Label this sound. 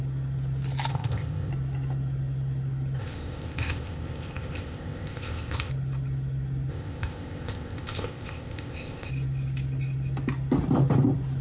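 knife on board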